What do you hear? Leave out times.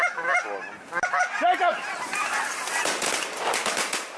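A large flock of geese honking, many overlapping calls in rapid bursts.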